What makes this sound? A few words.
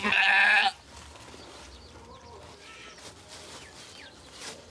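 goat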